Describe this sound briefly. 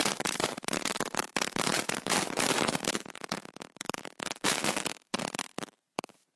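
Wind buffeting the phone's microphone, with crackling gusts that cut out abruptly to silence between them.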